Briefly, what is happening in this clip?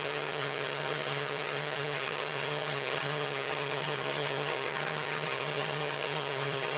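Octocopter's eight electric motors and propellers running steadily in flight, heard from on board the camera-carrying multirotor: a continuous buzzing drone with a steady high whine on top.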